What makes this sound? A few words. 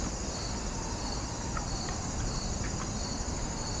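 insects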